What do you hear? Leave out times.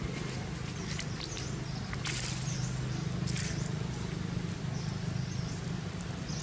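Outdoor ambience: a steady low rumble.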